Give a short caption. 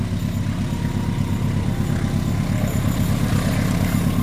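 Diesel-hauled passenger train passing at speed.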